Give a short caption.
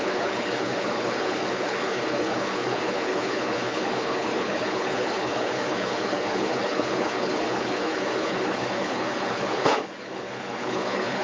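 Steady whirring hum of a small-room ventilation fan.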